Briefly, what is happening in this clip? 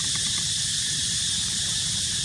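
Steady background noise: a high-pitched hiss over a low hum, unchanging throughout.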